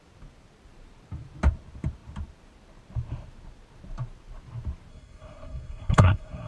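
Knocks and light clicks from the pressed-steel body of a Tonka toy fire truck being handled and its cab fitted onto the chassis: a sharp knock about one and a half seconds in, a few small ticks, and a louder knock near the end.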